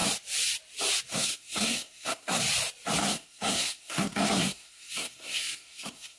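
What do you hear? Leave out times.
Blackboard duster wiping chalk off a blackboard.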